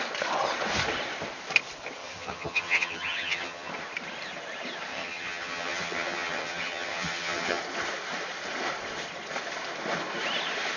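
African elephants wallowing and drinking in a muddy waterhole: mud and water sloshing and splashing, with a few sharp splashes about one and a half and two and a half seconds in.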